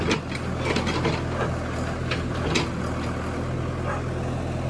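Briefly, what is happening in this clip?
JCB 3DX backhoe loader's Kirloskar diesel engine running steadily under load while the backhoe digs, with frequent knocks and scraping of the steel bucket against earth and stones.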